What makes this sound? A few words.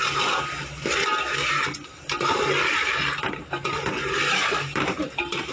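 stirring food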